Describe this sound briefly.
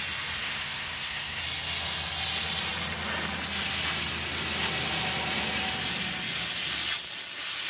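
Oxy-acetylene cutting torch hissing steadily as it cuts through a steel pallet-racking upright.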